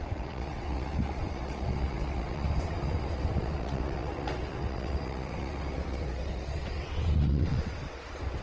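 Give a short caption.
Airport apron noise: a steady low rumble of aircraft and ground equipment running.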